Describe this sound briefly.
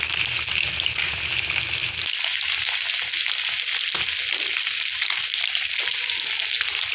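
Masala-coated fish pieces frying in hot ghee in a pan.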